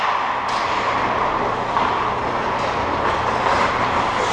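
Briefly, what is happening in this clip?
Ice hockey play: skate blades scraping on the ice, with several sharp clacks of sticks and puck.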